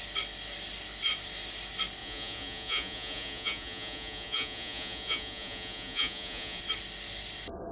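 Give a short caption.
Large model steam engine running slowly.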